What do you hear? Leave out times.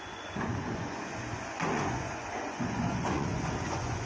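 A truck's diesel engine running as it drives across the steel loading ramp of a vehicle ferry, with four loud metallic clanks as its wheels pass over the ramp plates.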